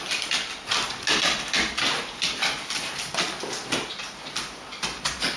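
Golden retriever and Jack Russell terrier play-fighting on a hardwood floor: irregular clicking and scrabbling of claws on the floorboards with scuffling, thinning out near the end.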